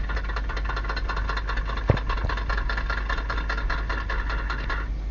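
Westerstrand impulse clock's movement ticking faintly and rapidly, several steps a second, as 24-volt pulses from the control circuit drive the minute hand forward to advance the clock an hour. The ticking stops shortly before the end, with a low mains-like hum underneath.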